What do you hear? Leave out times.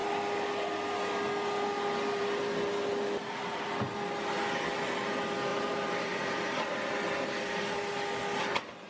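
Vacuum cleaner running steadily, a hum over a rushing noise, its floor nozzle pushed over a hard wooden floor.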